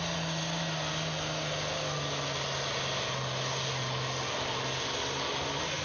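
Turbocharged diesel engine of a Limited Pro Stock pulling tractor running loud and flat out under load as it drags the sled down the track. Its pitch sags slowly, the engine pulling down as the load builds.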